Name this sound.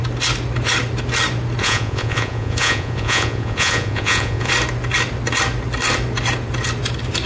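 hex key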